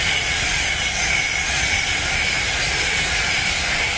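Class 390 Pendolino electric train passing through the station at speed: a loud, steady rush of wheel and air noise with a high whine that slowly sinks in pitch.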